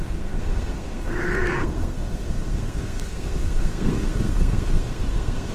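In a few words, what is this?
cat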